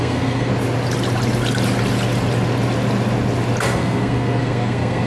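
Water poured from a stainless steel bowl into an aluminium saucepan, a steady pour over a low hum, with two short sharp clicks in the second half.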